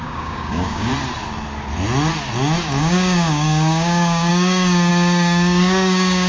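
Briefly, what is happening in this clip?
Gas chainsaw held at full throttle cutting into a tree trunk.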